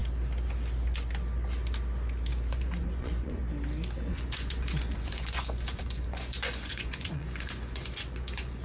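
Crinkling plastic and small clicks as gloved hands open the clear plastic packaging of an oral swab test kit, with a quick run of clicks around the middle. A steady low hum runs underneath and drops away near the end.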